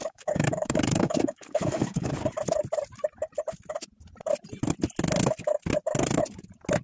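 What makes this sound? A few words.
hammer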